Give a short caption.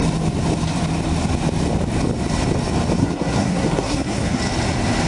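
John Deere 7700 Turbo combine's turbocharged diesel engine running steadily under load while harvesting canola, with the header and threshing machinery turning. A faint steady high whine runs over the engine's drone.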